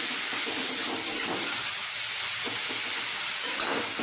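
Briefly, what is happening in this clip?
Mutton pieces sizzling in an aluminium kadai as a steel spoon stirs them, scraping the pan in repeated strokes.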